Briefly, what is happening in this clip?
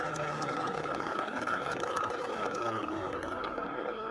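Motorcycle engine running while riding, with heavy wind rush on the microphone.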